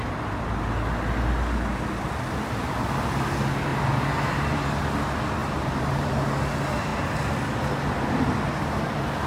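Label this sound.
traffic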